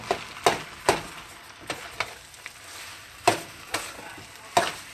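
A metal spatula clacking and scraping against a nonstick skillet as rice and pork are stirred together, in irregular strokes over a soft sizzle from the pan.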